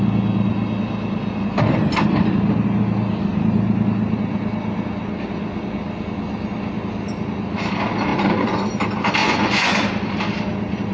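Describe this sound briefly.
Tow truck's engine idling steadily.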